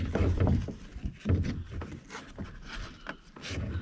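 Irregular knocks, scuffs and rustling from a Hornbeck canoe carried overhead, with its load of gear shifting, while the carrier walks over dry leaves.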